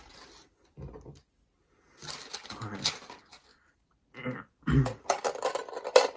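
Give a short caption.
Packaging of a Pokémon trading card pack being torn and crinkled open by hand: scattered short rustles.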